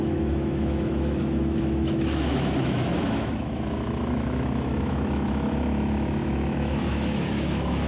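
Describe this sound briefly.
Heavy machinery engines running steadily: the machine working the grapple boom and a Bandit brush chipper.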